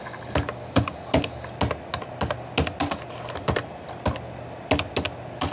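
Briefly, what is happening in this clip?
Typing on a slim, low-profile white keyboard.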